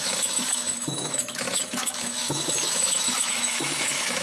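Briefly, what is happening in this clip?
A machine's row of spring-loaded plungers working over brass cylinders, running with a steady, regular mechanical rhythm of repeated clacks.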